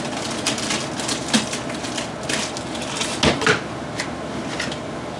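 Rummaging through craft supplies in search of ribbon: scattered light clicks and rustles, with two sharper knocks in quick succession about three and a half seconds in.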